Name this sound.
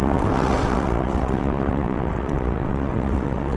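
street traffic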